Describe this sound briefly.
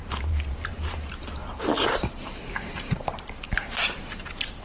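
Close-miked eating of gomtang, beef bone soup with rice: chewing and slurps from a spoon, with short sharp clicks of the metal spoon against the bowl scattered throughout.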